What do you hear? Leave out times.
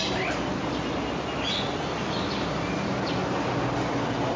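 Short, high chirping calls from a small animal.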